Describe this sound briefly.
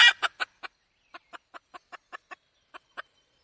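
Red junglefowl hen calling.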